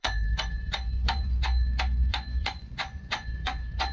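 Steel hammer blows on a metal drift, driving a part into a cast tractor gearbox housing: a steady run of a dozen or so strikes, about three a second, each ringing with the same bright metallic tone. A low rumble sits underneath.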